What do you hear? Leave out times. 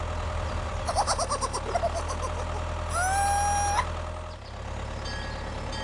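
A steady low engine hum with a few chirpy squeaks and a short rising toot.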